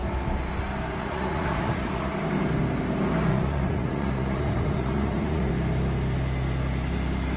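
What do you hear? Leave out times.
Combine harvester's diesel engine running steadily as the machine is driven, a loud, even drone.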